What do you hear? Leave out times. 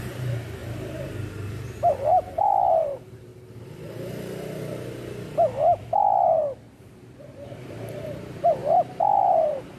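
Spotted dove cooing.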